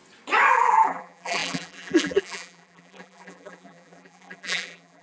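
French bulldog puppy barking: one loud bark about half a second in, then a few shorter, quieter sounds over the next two seconds and another short one near the end.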